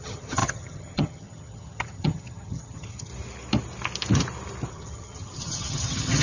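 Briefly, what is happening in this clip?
Crickets chirping in a steady high drone, with several sharp clicks and knocks as the RV's black and gray waste tank valve handles are worked.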